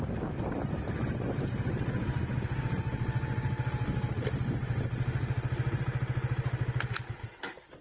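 Motorcycle engine running with an even, steady pulse as it is ridden, then cut off suddenly about a second before the end. A few sharp clicks follow.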